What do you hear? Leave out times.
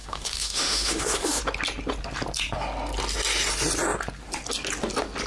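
Chewing and biting king crab leg meat, with irregular crunches and clicks from the shell pieces being handled.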